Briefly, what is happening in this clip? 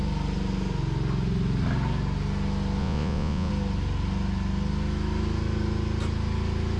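Ford Ka's small four-cylinder engine running under load, its revs rising and falling over and over as the car is driven, heard from inside the cabin.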